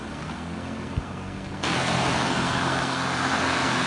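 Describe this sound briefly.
Wind buffeting the microphone over lapping waves.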